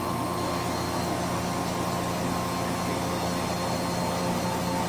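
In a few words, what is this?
hatch lift motor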